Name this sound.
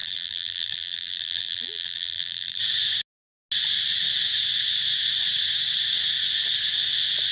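insects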